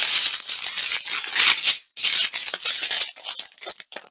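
Small plastic zip-lock bags of diamond painting drills crinkling as they are handled and shuffled, with a brief break about one and a half seconds in, then softer, scattered crackles.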